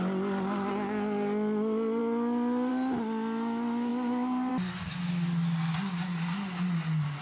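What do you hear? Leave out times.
Race-modified first-generation VW Scirocco hillclimb car at full throttle, its engine revs climbing and snapping down at quick upshifts.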